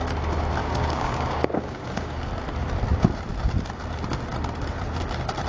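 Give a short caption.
A World Class Fireworks Paparazzi ground fountain burning.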